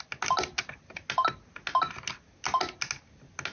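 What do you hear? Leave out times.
Plus and minus buttons of a Lexibook Mickey Mouse alarm clock pressed over and over to set the time.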